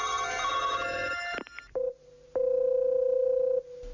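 A telephone ringing for about two seconds and stopping suddenly, followed by a short beep and then a steady single tone on the phone line lasting just over a second.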